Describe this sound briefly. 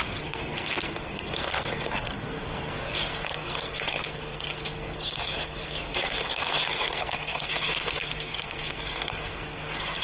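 Sheets of paper rustling and crinkling close to a lectern microphone, in irregular clusters of short crackles, over a faint steady hum.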